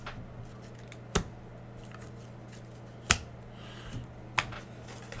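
Panini Prizm basketball cards being handled and set down on stacks: a few sharp clicks and taps of card edges on the table, two of them louder, over a steady low hum.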